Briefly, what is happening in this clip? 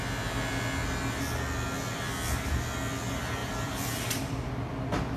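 Electric hair clippers buzzing steadily, with a few sharp clicks.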